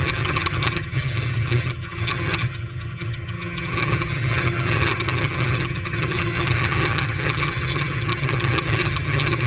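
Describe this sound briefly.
Lightning sprint car's motorcycle engine, heard from on board, running at low revs with a few small throttle rises as the car rolls slowly.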